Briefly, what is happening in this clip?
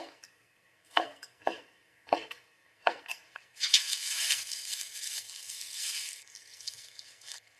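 Kitchen knife cutting meat on a cutting board.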